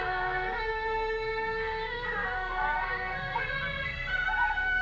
車路頭街, Sanchong Dist., New Taipei City - Traditional temple festivals